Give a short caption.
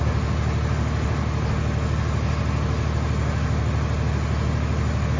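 Hydraulic scrap-car baler's power unit running with a steady drone as its hydraulic cylinders lift the press lids open.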